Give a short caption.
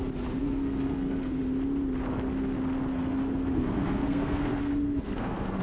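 An open off-road vehicle's engine runs steadily under way, its pitch stepping up and down with the throttle. Wind buffets the microphone throughout.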